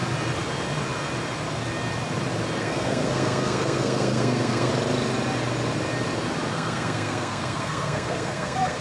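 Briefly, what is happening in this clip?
Steady city traffic noise with faint voices mixed in.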